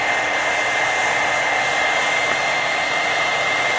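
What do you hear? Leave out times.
Air blower forcing air into a homemade metal-melting furnace: a steady rush of blown air and fire with a high, even whine.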